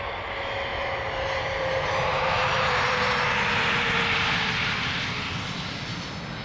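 Bombardier CRJ200 regional jet's two rear-mounted turbofan engines running as it lands: a whine that slowly falls in pitch, under a jet rush that swells to its loudest about two and a half to three and a half seconds in as the aircraft passes and settles onto the runway, then fades.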